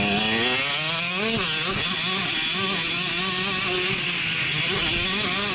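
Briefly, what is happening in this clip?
Motocross bike engine under throttle on a dirt track.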